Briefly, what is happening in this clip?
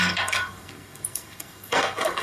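Clear plastic packaging bag crinkling and rustling as it is picked and pulled at by hand to tear it open, in short irregular bursts with brief pauses.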